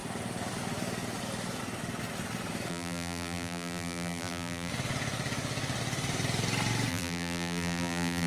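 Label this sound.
engine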